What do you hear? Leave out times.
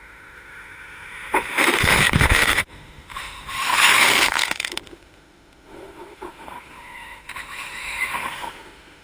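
ECX Revenge 1/8-scale electric buggy running in bursts of throttle, its motor whining while the tyres churn wet snow and slush.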